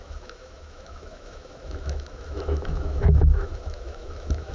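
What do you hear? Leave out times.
Underwater ambience heard by a submerged camera.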